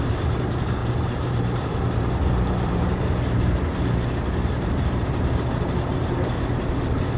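A steady low mechanical hum with a faint even hiss above it.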